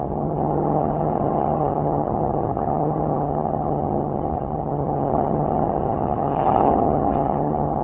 North Pier Light, South Haven, Michigan, USA - North Pier Light
Geophone recording from North Pier Light. Very windy. Waves crashing over pier.